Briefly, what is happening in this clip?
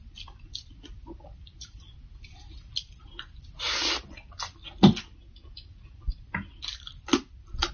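Close-miked chewing and wet mouth smacks of someone eating rice and fried pork by hand, with many short clicks and fingers working food on a steel plate.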